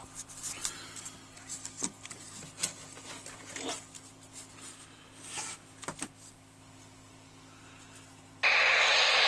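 Small clicks and knocks of a handheld UHF scanning receiver being handled and its buttons pressed, over a steady low hum. About eight seconds in, loud radio static hiss from the receiver's speaker cuts in suddenly and keeps going.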